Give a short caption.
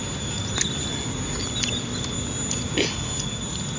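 Close-up mouth sounds of people eating with their hands: scattered wet chewing smacks and small clicks over a steady background hiss and a faint high steady whine.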